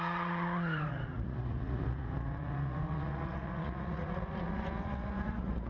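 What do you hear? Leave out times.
Car engine revving up and falling back repeatedly while the tyres squeal in about four long bursts as the car slides through corners on a race track, heard from a microphone on the car itself.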